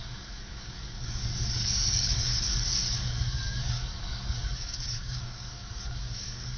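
Airflow buffeting the camera microphone during paraglider flight: a steady low rumble with a high hiss that swells for a couple of seconds mid-way, and one sharp click just after the start.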